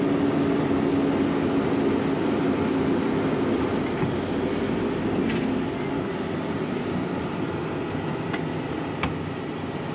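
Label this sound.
excavator engine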